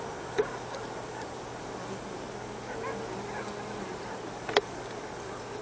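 Hunting dog barking three short, sharp times, at the start, about half a second in and about four and a half seconds in, over a faint steady background.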